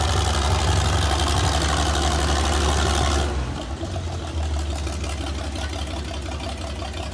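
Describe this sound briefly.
Plymouth ML-8 industrial locomotive's engine running as it shoves two rail maintenance vehicles along the track.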